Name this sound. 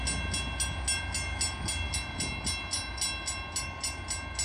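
crossing bell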